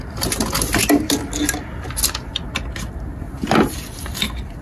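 Irregular light clicks and knocks of gloved hands handling plastic and metal parts in a car's engine bay, the sharpest knock about a second in; the engine is not running.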